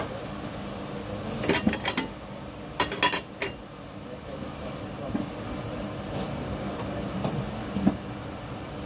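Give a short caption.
Dishes and cutlery clattering in scattered sharp knocks.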